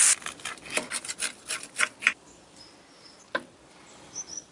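Chicken thighs sizzling loudly in a frying pan for under a second, cut off abruptly. Then about ten short, crisp scraping crunches as a fork cuts into the crispy browned skin, and a single clink of the fork on the plate about three and a half seconds in.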